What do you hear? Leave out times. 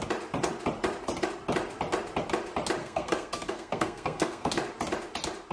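Motorized Nerf Rival blaster firing foam balls on full auto.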